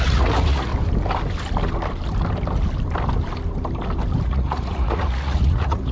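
Wind buffeting the microphone, with choppy water slapping and lapping against the hull of a Hobie Lynx kayak under way, in irregular splashes about every second.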